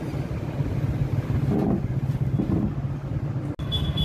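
Steady low engine rumble, with a couple of brief knocks about one and a half seconds in. A sudden cut near the end brings in a high, pulsing whine.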